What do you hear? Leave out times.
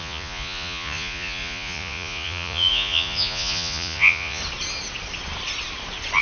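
Several wild songbirds chirping, calling and trilling, their short phrases overlapping throughout, over a faint low rumble.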